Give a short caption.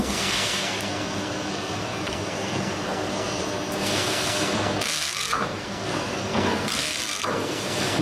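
Hand disassembly of a power tool's red plastic housing on a workbench: scattered clicks and knocks, and a few scraping rasps as parts are worked loose, over a steady machinery hum.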